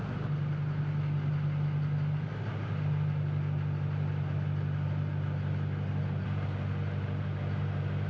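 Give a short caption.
Duramax 6.6-litre V8 turbodiesel of a 2003 GMC 2500HD running at a steady idle.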